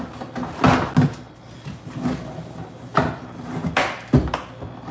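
About five sharp, light knocks and taps as toy play food and utensils are handled and set down on the top of a cardboard box.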